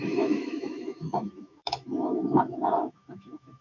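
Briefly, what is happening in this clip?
Computer mouse and keyboard clicks at low level.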